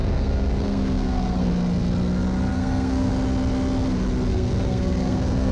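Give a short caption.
2017 Triumph Daytona 675R's 675 cc inline-three engine running hard on track, loud, with heavy wind rush over the microphone.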